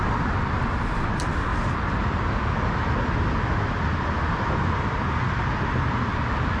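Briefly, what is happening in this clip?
Steady rushing outdoor background noise.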